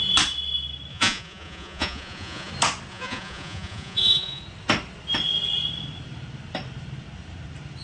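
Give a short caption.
Heavy cleaver chopping goat mutton on a wooden log block.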